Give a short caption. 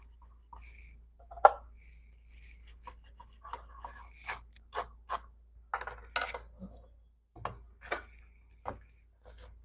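Scratching and rubbing by hand on the Hyundai Xcent smart key module's circuit board, in short, irregular strokes broken by small clicks and taps.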